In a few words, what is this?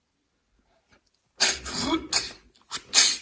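human voice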